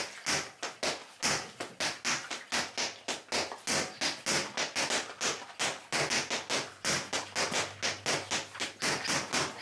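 Boxing-gloved punches landing on a hanging teardrop punching bag in a fast, even rhythm of about three to four hits a second, each a sharp thud.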